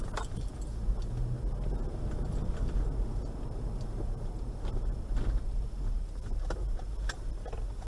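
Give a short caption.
Toyota Land Cruiser Prado 120 driving slowly at low revs, a steady low rumble heard from inside the cabin.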